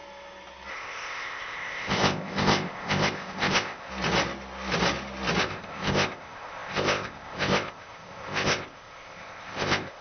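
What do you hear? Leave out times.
Takagi T-K3 tankless gas water heater running.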